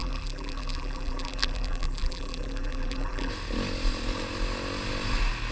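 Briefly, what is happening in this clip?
Husqvarna trail bike engine running under throttle while being ridden.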